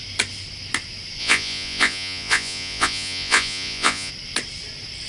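Sharp, evenly spaced clicks, about two a second, that stop near the end, over a steady high hiss of night ambience.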